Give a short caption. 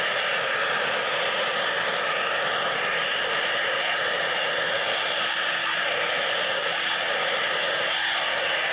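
Underwater pressure-washer jet blasting from a lance nozzle against a stainless steel intake screen, a steady loud hiss with a constant low hum beneath it.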